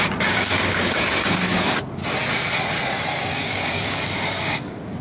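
Aerosol spray-paint can spraying: a steady hiss in three long bursts, with short breaks just after the start and at about two seconds, stopping shortly before the end.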